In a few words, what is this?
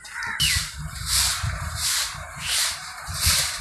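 broom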